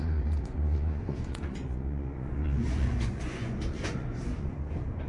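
Low, steady rumble heard inside a moving Emirates cable car gondola, with a couple of sharp clicks.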